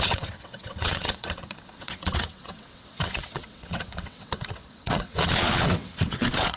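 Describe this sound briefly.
Handling noise from a camera being moved about and set down at floor level: irregular knocks, clatters and scrapes.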